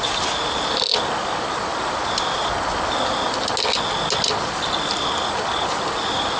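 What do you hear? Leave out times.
Small irregular metallic clicks and taps of cable ring terminals, washers and nuts being fitted by hand onto the studs of a lawnmower starter solenoid.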